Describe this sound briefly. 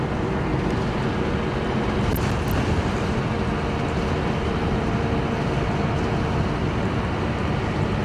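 Scania K230UB bus's rear-mounted diesel engine and road noise heard from inside the passenger cabin as the bus drives along.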